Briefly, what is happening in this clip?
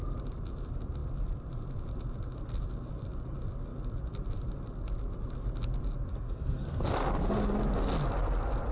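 Steady low road and engine rumble from inside a moving car.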